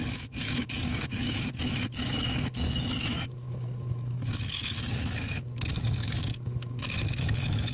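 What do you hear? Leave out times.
Turning gouge cutting a spinning acacia bowl blank on a Nova 3000 wood lathe: rough, uneven scraping as the tool bites the wood, over the lathe's steady low hum. The cut breaks off briefly several times.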